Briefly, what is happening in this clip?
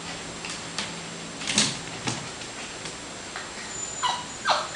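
American Eskimo puppy climbing out of a plastic wire basket.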